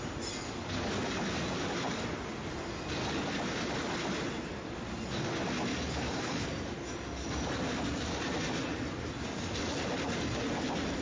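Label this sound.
freight train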